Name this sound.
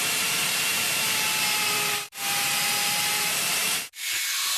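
angle grinder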